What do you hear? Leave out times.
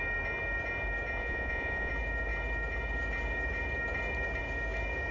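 Railroad crossing bells ringing steadily over the low rumble of a BNSF freight train's cars rolling through the crossing.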